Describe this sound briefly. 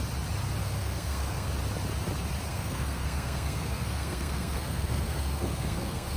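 Wind buffeting the microphone on a boat under way, over the steady rush of water churning in its wake. The noise is loud and even throughout, heaviest in the deep low end.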